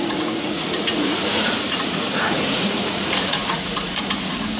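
Scattered sharp metallic clicks from a torque wrench and socket on the cylinder head bolts as they are torqued down, several coming in close pairs, over an otherwise quiet background.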